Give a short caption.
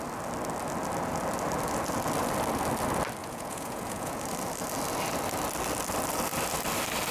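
Protective plastic film being peeled off a PC case's glass side panel: a continuous crackling hiss that grows gradually louder.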